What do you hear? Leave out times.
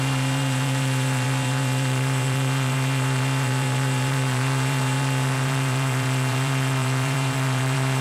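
Small floatplane's engine running steadily while taxiing on the water: a loud, even engine drone with a low hum that holds one pitch throughout, with no revving.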